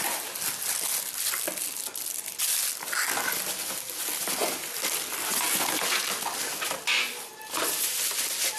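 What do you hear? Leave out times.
Unboxing: a cardboard box is handled while plastic bags and bubble wrap around mixer-grinder jars rustle and crinkle in a continuous stream of crackling, with short sharp knocks of plastic parts.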